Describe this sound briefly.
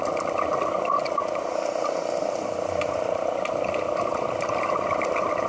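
Underwater sound picked up through a camera housing: a steady hiss.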